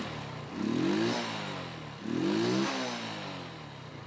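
Small 50cc scooter engine, running on a Honda Biz 125 CDI fitted in place of its failed original, revved twice with the throttle, each time rising sharply and falling back toward idle. It runs and picks up cleanly on the adapted CDI.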